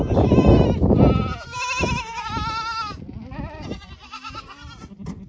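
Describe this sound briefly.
Young goats bleating at feeding time.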